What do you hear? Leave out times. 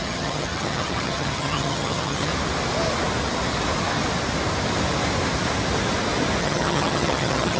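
Mountain waterfall.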